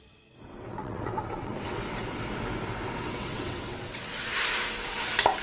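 Sliced onions sizzling as they fry in an aluminium pot, stirred with a wooden spatula. The sizzle comes in about half a second in and grows louder about four and a half seconds in, with a couple of sharp knocks soon after.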